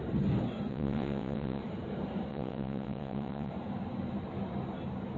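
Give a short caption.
Qatar metro Gold Line train running through a tunnel, heard from inside the front car.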